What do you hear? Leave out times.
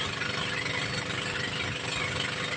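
Inboard engine of a bangka outrigger boat running steadily under way, a continuous low drone with a steady hiss over it.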